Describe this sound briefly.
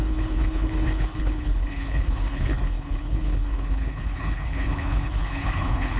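Small powerboat's engine running at speed with a steady drone, its pitch wavering a little, over heavy wind and water rush.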